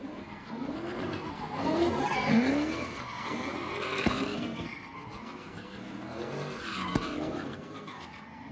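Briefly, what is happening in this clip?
Cars doing donuts: engines revving up and down over and over, with tyres skidding and screeching as the cars spin.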